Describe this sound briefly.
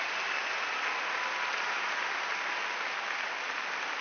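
Audience applauding steadily in an auditorium.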